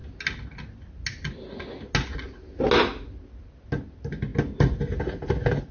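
Scattered light clicks and knocks of small parts and a plastic HEI distributor cap being handled on a workbench, the loudest knock about two and a half seconds in. From about three and a half seconds in, a quicker run of small ticks as a screwdriver drives small screws down into the plastic cap.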